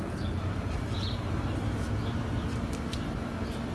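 Outdoor ambience: short, high bird chirps every second or so over a steady low rumble, with a few faint clicks.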